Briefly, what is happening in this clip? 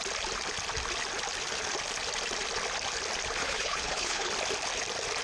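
Shallow creek water rushing and splashing over rocks close to the microphone as a water bottle is held in the current to fill.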